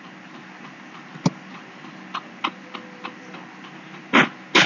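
Computer keyboard keys clicking: scattered single keystrokes, a sharper one about one and a half seconds in and two louder ones near the end.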